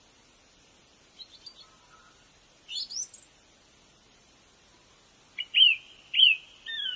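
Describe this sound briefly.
Birds calling.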